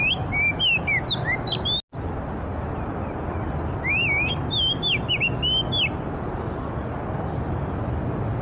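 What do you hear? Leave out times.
Oriental magpie-robin singing.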